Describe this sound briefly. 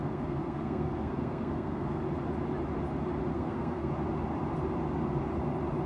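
Boeing 737-800 jet airliner heard from inside the cabin.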